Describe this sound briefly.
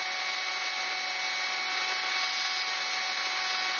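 A CNC router's spindle running at high speed while its small end mill cuts into plywood. The sound is a steady high whine with several held tones over the rasping noise of the cut.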